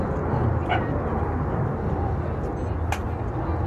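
Steady low rumble of outdoor background noise, with two brief sharp sounds about a second in and about three seconds in.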